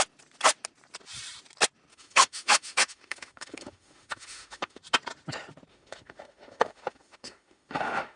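Tape being pulled off the roll and pressed along a length of aluminium profile: a run of sharp clicks and taps with three short tearing sounds.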